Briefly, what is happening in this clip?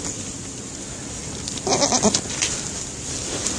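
Goats bleating.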